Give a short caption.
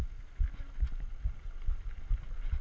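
Wind buffeting the mountain bike rider's camera microphone during a fast descent on a dirt trail, with tyres crackling over gravel and the bike rattling over bumps.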